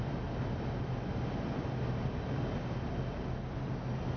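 Steady flight-deck noise of an Airbus A320 on final approach: an even rush of airflow with a constant low hum underneath.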